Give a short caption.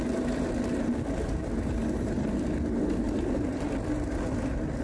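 Steady, loud riding noise from a moving bicycle: wind rushing over the camera microphone and tyres rolling on the paved path, continuous with no breaks.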